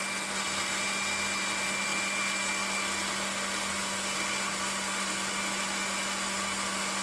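Electric countertop blender running steadily, blending papaya, watermelon and ice into a smooth shake, with a steady motor hum and a high whine over it.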